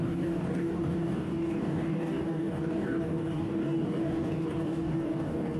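Ikarus 260.50 city bus under way, heard from inside: a steady drone from its diesel engine and driveline over road and body rumble.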